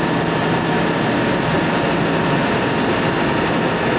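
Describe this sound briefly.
SJ electric multiple unit running into an underground rock-tunnel station and drawing in along the platform with a steady loud rumble.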